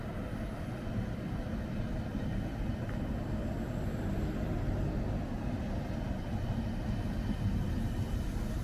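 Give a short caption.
Train rumbling steadily on the tracks.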